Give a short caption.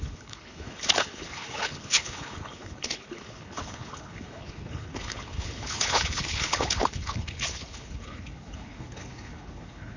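Water sloshing and splashing among logs at the shoreline.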